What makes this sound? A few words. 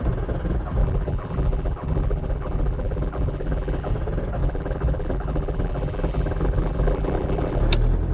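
car engine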